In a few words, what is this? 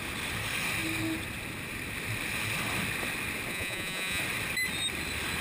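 ocean waves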